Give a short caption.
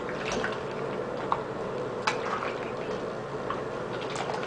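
Water splashing and dripping in a bathroom sink as a soapy puppy is rinsed off by hand, with small irregular splashes throughout.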